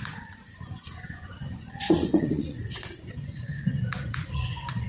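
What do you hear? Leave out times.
Keypad buttons of a Nokia 1280 mobile phone being pressed: clusters of short clicks.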